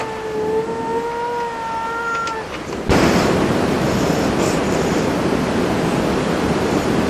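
Black cat giving a long, drawn-out meow at a fairly steady pitch, ending about two and a half seconds in. Then a loud, steady rushing hiss starts abruptly and continues, louder than the meow.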